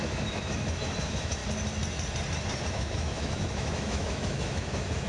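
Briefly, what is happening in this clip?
Freight cars of a mixed freight train rolling past close by: a steady, unbroken noise of steel wheels running on the rails.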